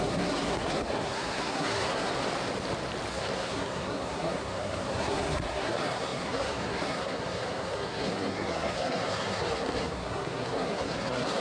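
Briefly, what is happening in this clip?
Rough surf and churning water in an ocean inlet, with wind buffeting the microphone and the low hum of boat outboard engines underneath.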